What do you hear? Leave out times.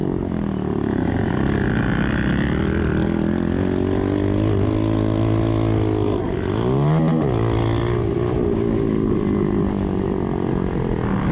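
Honda CRF125F's single-cylinder four-stroke engine heard on board at race pace, its pitch repeatedly climbing and dropping as the throttle is opened and closed through the course.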